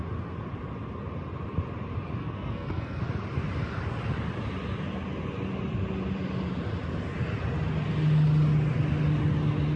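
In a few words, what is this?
vehicle rumble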